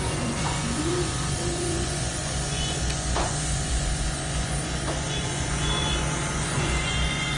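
Airbrush makeup compressor running with a steady buzzing hum, the airbrush hissing as it sprays makeup onto the face. One sharp click about three seconds in.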